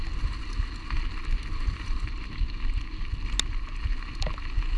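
Wind buffeting the microphone of a camera on a moving mountain bike, over the rumble of tyres rolling on a dirt road. Two sharp clicks come a little after halfway.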